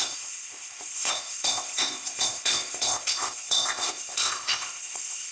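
A metal spatula scrapes and stirs about a dozen times in a metal kadai. Under it, mustard seeds, urad dal and chana dal sizzle steadily in hot oil as a tempering.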